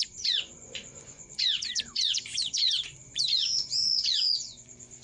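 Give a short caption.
Bar-winged prinia (ciblek) singing: a fast, nearly unbroken chattering of sharp, high, downward-sweeping notes.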